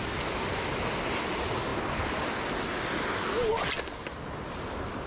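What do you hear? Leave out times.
Ocean surf washing against the rocks, with wind buffeting the microphone.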